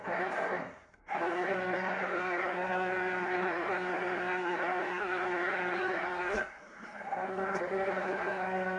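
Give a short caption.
Electric blender puréeing cooked onions and cooking liquid into soup.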